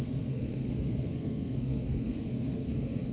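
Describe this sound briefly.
ATR 72-600 turboprop engine and propeller running at low taxi power, heard from inside the cabin: a steady low drone with a constant deep hum.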